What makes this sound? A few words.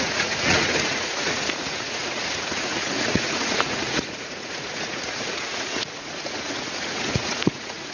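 rain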